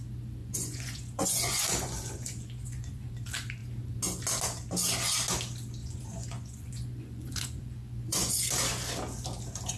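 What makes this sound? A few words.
spoon and pan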